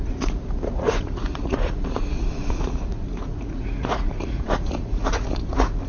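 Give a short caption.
Close-up biting and chewing of a toasted sandwich: irregular crunches and wet mouth clicks picked up by a clip-on microphone at the eater's chest, over a steady low hum.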